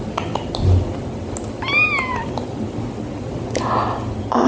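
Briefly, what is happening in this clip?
Very young kitten mewing faintly.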